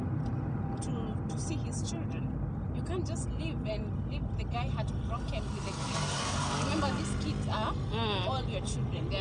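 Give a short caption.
Steady low rumble of a car driving, heard from inside the cabin, under people talking.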